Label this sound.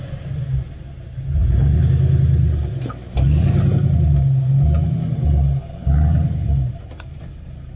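van engine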